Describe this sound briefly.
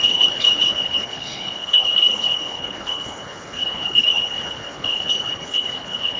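Bush ambience: a continuous high-pitched chirping chorus that pulses irregularly, with a few faint clicks over it.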